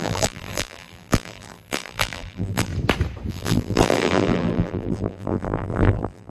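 Tric Trac jumping frog firecracker going off: a string of about nine sharp bangs over four seconds at uneven spacing, the cracker hopping with each one. The loudest bangs come about one and a half seconds in and at the last bang, about four seconds in.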